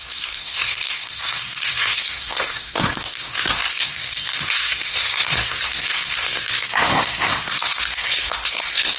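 Beef chunks frying in a little oil in a large pot, sizzling with many irregular crackles and pops.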